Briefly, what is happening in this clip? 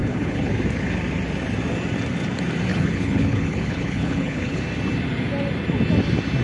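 Steady jet aircraft noise on an airport apron: a continuous rushing hum that holds even throughout.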